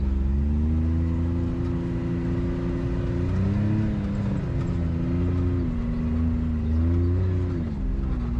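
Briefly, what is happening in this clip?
Can-Am Maverick X3 UTV's three-cylinder turbo engine running under way, its revs rising and falling with the throttle.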